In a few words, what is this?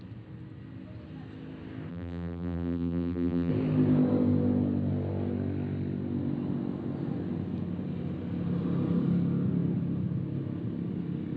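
vehicle engine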